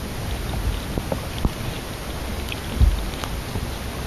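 Scattered water drops ticking sharply on a kayak deck and the camera close by, a few irregular ticks over a low, uneven rumble of water and handling that swells around three seconds in.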